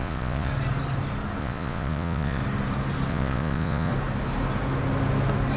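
Outdoor backyard ambience: a steady low hum under an even hiss, with short high chirps now and then.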